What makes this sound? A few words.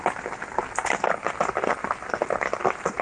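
raindrops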